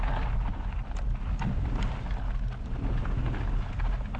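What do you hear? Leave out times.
Wind buffeting the microphone on a moving bicycle, a loud low rumble and rush.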